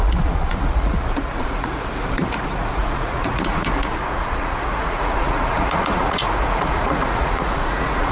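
Scattered light clicks and clinks of pliers working a spring hose clip on a coolant hose at the expansion tank, a cluster of them about five and a half seconds in, over a steady hiss.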